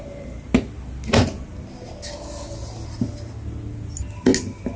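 A series of sharp plastic clicks and snaps as a thin metal blade pries the plastic diffuser dome off an LED bulb's housing. The loudest snap comes a little under one and a half seconds in, another strong one near the end.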